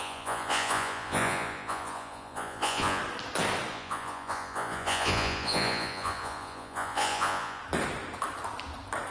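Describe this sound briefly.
Table tennis ball being hit back and forth in a training drill.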